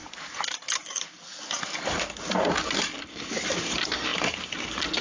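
Scattered clicks, knocks and rustles of hands working a bicycle tyre and an anti-puncture liner tape being fed into it.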